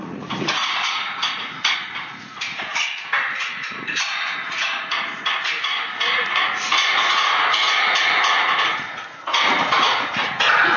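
Steel corral panels being struck metal on metal: rapid, almost continuous clanging strikes with a ringing tone, and a short break near the end.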